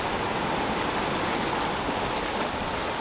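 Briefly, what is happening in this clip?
Small waves washing in over shoreline rocks.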